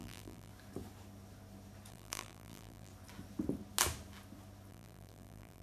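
Kitten and Alaskan Malamute play-wrestling on a wood-effect floor: a few short soft scuffs and taps of paws and bodies, the loudest about three and a half seconds in, over a faint steady hum.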